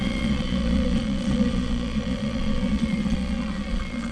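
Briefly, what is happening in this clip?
Off-road 4x4's engine running steadily at low revs, heard from inside the cab. Scattered knocks and rattles come through as the body jolts over rough ground.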